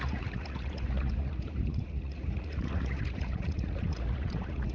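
Wind buffeting the microphone with a steady low rumble, over water lapping at the shore.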